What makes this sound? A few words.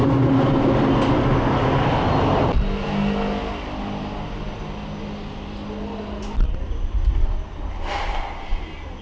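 engine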